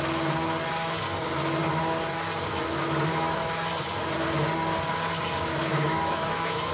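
Desktop CNC router spindle running at about 12,000 RPM, milling holes in a metal plate with a 1/8-inch single-flute bit, over a steady hiss of compressed air blown at the cut. The cutting tone swells and fades about once a second.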